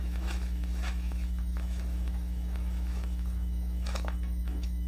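Steady low electrical hum, with a few faint clicks and taps as a yarn cake is handled in a clear plastic yarn holder.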